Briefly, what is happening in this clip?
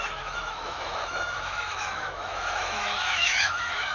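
A large flock of laying hens clucking and calling all at once, a continuous dense din of overlapping calls.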